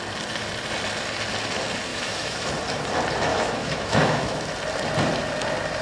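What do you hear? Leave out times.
Mercedes-Benz SK 3544 dump truck's V8 diesel engine running as the truck drives along a dirt haul road, growing gradually louder as it approaches.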